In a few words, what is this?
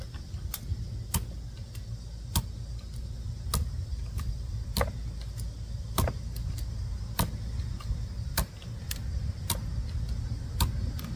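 automatic knife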